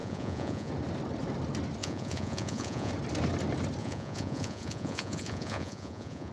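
Machete blade knocking and scraping against a plastic bottle of frozen ice and the ice and cans in a bucket: a scattered run of sharp clicks and clinks over a crackly noise, with a low steady hum underneath.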